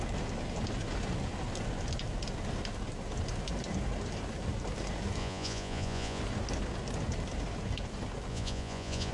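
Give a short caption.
Heavy rain falling on a car's roof and windscreen, heard from inside the cabin: a dense, steady patter with many sharp ticks of single drops striking the glass.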